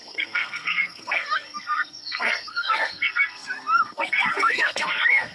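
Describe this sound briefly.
Coyotes yipping, barking and howling in a chorus of short calls that rise and fall in pitch.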